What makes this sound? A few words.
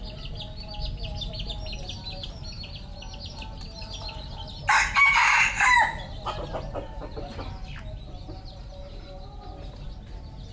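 rooster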